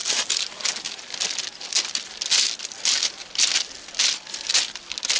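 Footsteps crunching on beach pebbles at a steady walking pace, about two steps a second.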